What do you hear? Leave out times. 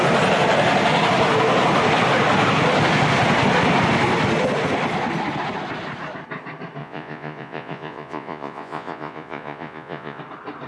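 Passenger coaches of a passing train rolling close by, wheels clattering over the rail joints.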